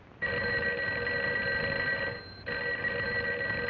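Telephone bell ringing: a steady ring starting about half a second in, a short break a little past halfway, then a second ring that carries on.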